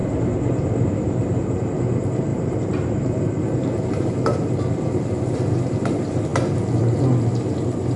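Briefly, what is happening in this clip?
Hot oil sizzling in a frying pan over a gas flame, with a few sharp pops spread through.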